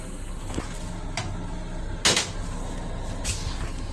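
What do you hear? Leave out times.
Steady low rumble of an M7 commuter railcar running, heard inside its restroom.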